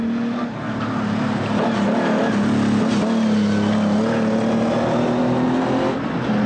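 Racing Austin-Healey 3000 MkII's straight-six engine running hard on the track, its pitch shifting up and down a few times.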